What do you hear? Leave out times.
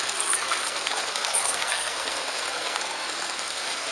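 HO scale model train running on metal track, picked up from the camera-carrying locomotive.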